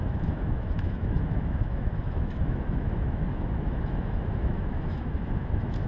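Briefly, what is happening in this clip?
Wind from a paraglider's airspeed buffeting the camera microphone: a steady, loud low rumbling rush, with scattered light ticks.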